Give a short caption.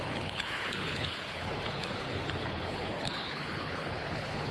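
Heavy rain falling, mixed with muddy creek water rushing over a low weir, as a steady hiss with a low rumble underneath.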